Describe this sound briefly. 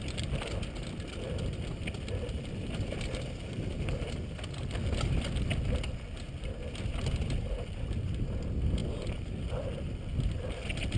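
KHS Lucky 7 downhill mountain bike ridden fast down a dusty dirt trail, heard from a helmet camera: tyres rolling over loose dirt and rock with constant rattle and clatter from the bike, under heavy wind rush on the microphone.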